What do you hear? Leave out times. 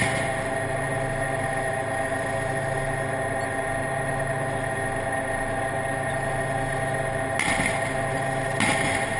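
Steady drone of the tank's own engine running, picked up by a camera mounted on its turret.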